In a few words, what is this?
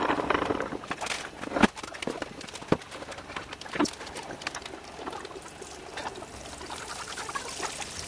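cider press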